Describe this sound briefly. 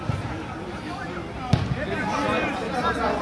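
Men's voices talking and calling out in open air, with a few dull thumps.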